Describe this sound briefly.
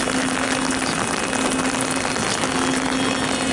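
Rain pattering steadily, with a steady low hum underneath that drops out briefly a few times.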